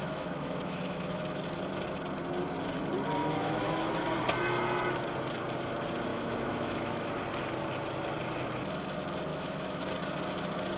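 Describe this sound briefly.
Car engine and road noise heard from inside the cabin, steady.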